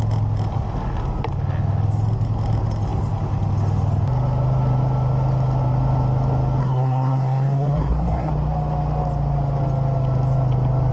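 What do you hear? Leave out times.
CF Moto ZForce 800 side-by-side's V-twin engine running steadily as the machine drives along a trail, with light rattling of the bodywork.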